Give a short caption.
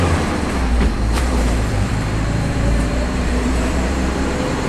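Engine and road noise heard from inside a moving vehicle: a deep steady rumble with the engine's note rising and falling as it changes speed.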